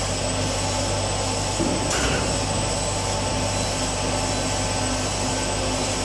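Rolam XL-1450 corrugated box folder gluer running: a steady mechanical hum with a faint high whine, and one short click about one and a half seconds in.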